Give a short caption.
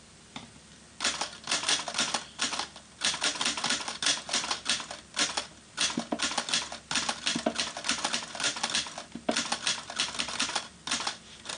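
Manual typewriter keys clacking in quick, irregular runs with short pauses between them.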